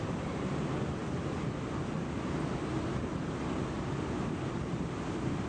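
O&K moving walkway running, heard while riding on it: a steady low rumble from the pallets and drive that does not change.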